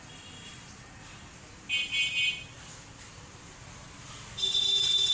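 A horn-like tone is held for about a second and a half near the end and is the loudest sound. A shorter, fainter high-pitched beeping in about three pulses comes about one and a half seconds in.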